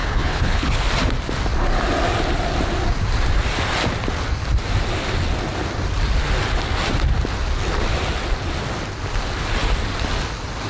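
Wind buffeting the microphone: a steady rushing noise, strongest in the low end, with a few faint clicks.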